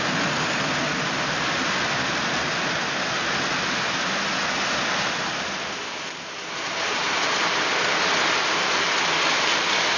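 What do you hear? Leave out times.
O gauge three-rail model trains running on the layout: a steady rushing rumble of wheels on track.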